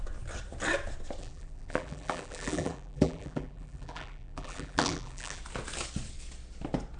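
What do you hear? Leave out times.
Plastic wrap crinkling and tearing as a trading-card box is unwrapped by hand, with scattered sharp taps and knocks of cardboard.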